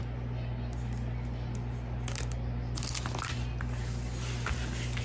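Plastic-film-covered diamond painting canvas crinkling and rustling as it is handled, unrolled and laid flat, with a cluster of sharper crackles about three seconds in.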